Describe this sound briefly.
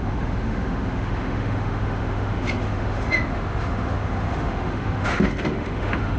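Pacific P9 water truck's engine idling steadily.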